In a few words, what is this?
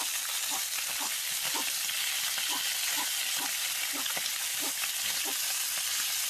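frying food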